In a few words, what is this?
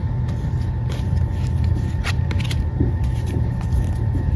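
trading cards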